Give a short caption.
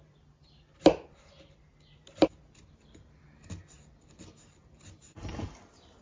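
Punch needle stabbing through burlap in an embroidery hoop.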